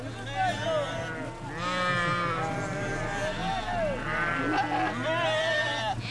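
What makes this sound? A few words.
sheep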